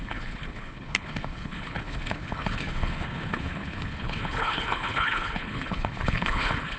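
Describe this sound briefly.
Mountain bike, a 2012 Specialized SX Trail, riding down a dirt singletrack: tyres rolling over dirt and rocks, and the bike rattling with scattered sharp clicks over bumps, under a steady rush of wind on the microphone.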